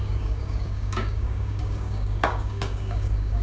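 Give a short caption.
A spatula scraping and knocking against a pan and a glass serving dish as paneer curry is spooned out: several separate clicks and scrapes.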